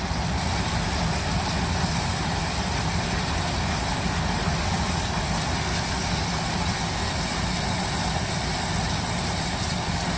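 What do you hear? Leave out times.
Steam shovels running for a spark show, a steady, unbroken rush of steam and exhaust noise with a low rumble underneath as they throw showers of sparks from their stacks.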